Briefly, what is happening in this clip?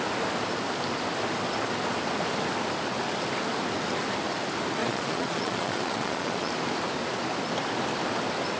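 Mountain river rushing steadily over rocks, a continuous even wash of running water.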